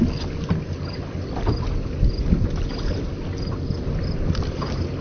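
Wind rumbling on the microphone aboard a bass boat, with scattered light clicks and knocks as a freshly caught smallmouth bass is handled.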